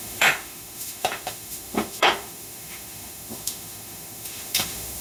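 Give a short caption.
Kitchen handling knocks and clicks: a wooden spatula tapping cut cabbage out of a bowl into a frying pan, the bowl set down and bottles picked up off the counter.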